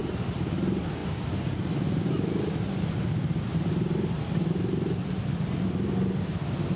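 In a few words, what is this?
diesel locomotive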